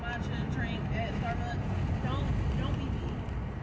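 Steady low road and engine rumble inside a moving car's cabin, with quieter talking over it.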